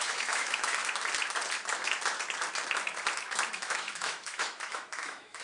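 Audience applauding: dense, steady hand clapping that thins out and dies away near the end.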